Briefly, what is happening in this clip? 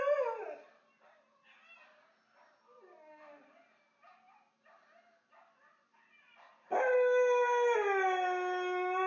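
Husky howling.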